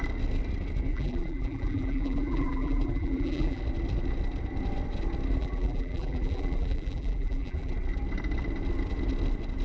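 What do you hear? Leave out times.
A 1990 Mazda Miata's 1.6-litre four-cylinder engine driven hard on an autocross run, heard from inside the open cockpit.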